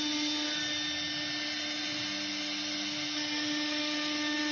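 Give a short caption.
Air-cooled spindle of a CNC router running at speed, its bit cutting into MDF: a steady whine over the hiss of the cut.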